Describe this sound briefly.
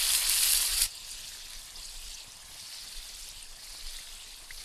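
Sausage and tomato sauce sizzling loudly in an oiled pan over a campfire.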